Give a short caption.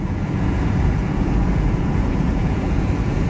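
Car driving along a road.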